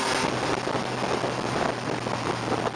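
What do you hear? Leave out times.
Race car engine heard from inside the cockpit, loud.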